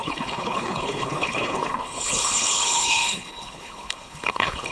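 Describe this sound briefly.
Scuba diver breathing through a regulator underwater.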